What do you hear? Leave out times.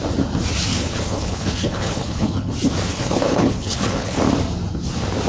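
Movement noise from a jiu-jitsu drill with an exercise ball on a mat: gi fabric rustling and the body and ball shifting against the mat, with several short louder bursts.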